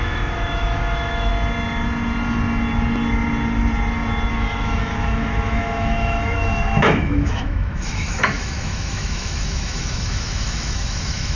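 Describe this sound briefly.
Hydraulic pump motor of an 8-ton electric forklift whining steadily as the mast lifts an 8-ton test load.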